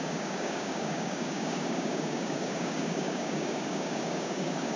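Shallow creek water running steadily over stones.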